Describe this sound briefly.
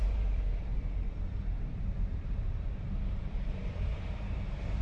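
Cabin noise of a 2018 Volvo XC90 D5 cruising: its four-cylinder twin-turbo diesel engine and tyres make a steady, deep rumble, heard from inside the car.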